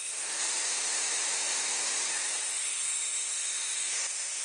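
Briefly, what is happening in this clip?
Angle grinder grinding steel held in a vise: a continuous, loud grinding.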